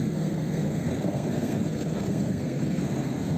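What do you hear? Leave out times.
Steady engine noise of a small over-snow vehicle towing a sled, heard while riding.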